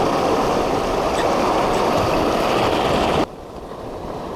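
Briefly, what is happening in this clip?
Sea surf breaking and washing over shallow reef rocks.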